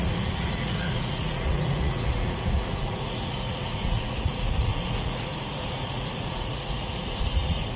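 Outdoor background noise: a low, uneven wind rumble on the microphone under a steady high hiss. The hiss grows louder about three and a half seconds in and cuts off suddenly near the end.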